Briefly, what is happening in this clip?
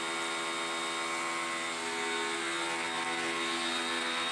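Black & Decker PW1470TD electric pressure washer running steadily while spraying.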